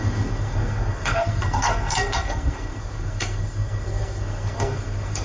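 Metal wire-mesh skimmer spoons clinking against a saucepan and each other as boiled potato chunks are scooped out: several light clinks, most of them about one and a half seconds in. A steady low hum lies underneath.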